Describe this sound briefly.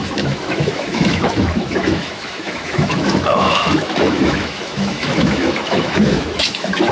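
Water sloshing and slapping irregularly against the hull of a small drifting boat.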